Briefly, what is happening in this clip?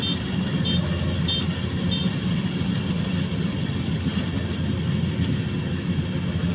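Rice combine harvester running steadily as it cuts through the paddy, a constant low engine hum.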